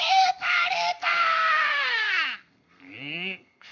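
A woman shrieking a comedy one-shot gag into a microphone, high-pitched and unintelligible: two short shouts, then one long held cry that drops in pitch at its end, and a shorter, lower call about three seconds in.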